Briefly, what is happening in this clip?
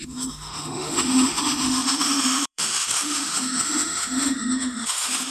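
Small brushed DC toy motor buzzing after its battery leads are touched on with a click.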